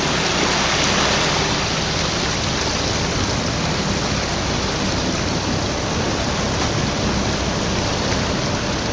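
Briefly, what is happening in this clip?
Sea water washing and churning against the rocks of a harbour jetty: a steady rush that swells a little at times, with a faint low hum underneath.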